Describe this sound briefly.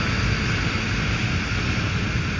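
Motorcycle riding at a steady road speed: the engine runs under a steady rush of wind noise. A faint engine tone drifts a little in pitch now and then.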